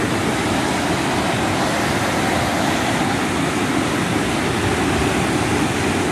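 River water pouring over a low dam's spillway and churning below it: a steady rushing noise.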